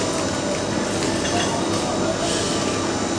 Pagari Shop, Pagari Estonia
sounds captured inside the local shop. recorded during the field work excursion for the Estonian National Museum.